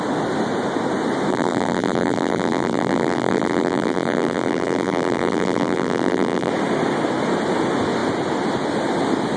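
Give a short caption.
Ocean surf breaking on a sandy beach, a steady rush of waves without pauses.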